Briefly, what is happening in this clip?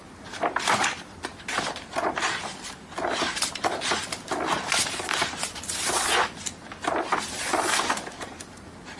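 Thick wallpaper sample sheets in a large sample book rustling and flapping as they are turned over one after another, in short, irregular swishes.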